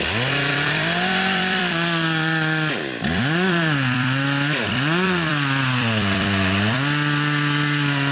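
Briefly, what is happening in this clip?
Chainsaw cutting into Japanese cedar.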